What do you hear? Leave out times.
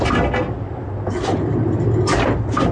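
Hand handling the plastic flush valve and hose at the bottom of a spin-down sediment filter.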